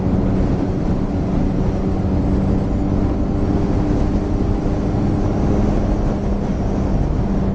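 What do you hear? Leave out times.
A motorcycle engine running steadily at cruising speed under wind rush, heard from on the bike. Its note shifts slightly a few times.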